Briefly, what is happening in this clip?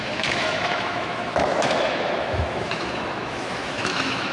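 Ice hockey play in an echoing rink: a few sharp cracks of sticks and puck.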